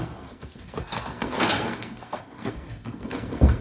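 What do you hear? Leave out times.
Corrugated cardboard box flap being pulled open and folded back: scraping and rustling of cardboard.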